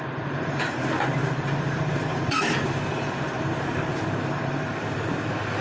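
Handling noises on a repair workbench over a steady background hum: a couple of light clicks about a second in, then one louder clatter about two and a half seconds in as a tool is set down on the bench.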